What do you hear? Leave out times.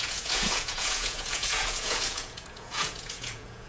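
Handling of a small cardboard trading-card box and the cards inside.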